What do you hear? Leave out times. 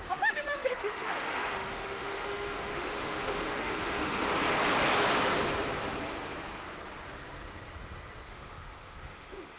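A motor vehicle passing by.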